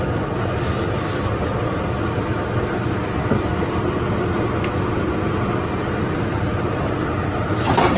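Steady background hum of pots cooking on a gas range, with a sharp knock of a utensil against cookware about seven and a half seconds in as noodles are lifted out and laid in the pan.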